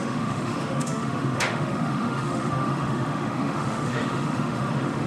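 Steady whir of a Pit Boss pellet smoker's fan running while it smokes, with a few faint clicks as the ribs are handled on the metal grate.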